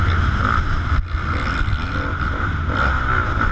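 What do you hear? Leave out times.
Motocross bike engine revving hard, its pitch climbing and dropping again and again as the rider works the throttle and gears on a dirt track.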